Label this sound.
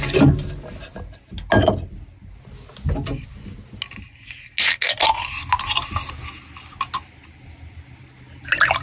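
rustling and pouring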